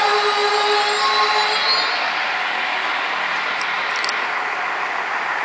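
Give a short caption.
Regional passenger train at a station platform.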